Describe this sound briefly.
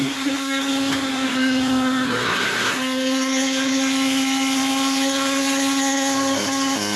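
Small wet/dry shop vacuum running as a blower, a steady motor whine with air rushing through its hose, blowing air into a flooded gas water heater's combustion chamber to dry it out.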